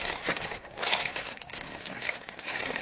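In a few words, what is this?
plastic bag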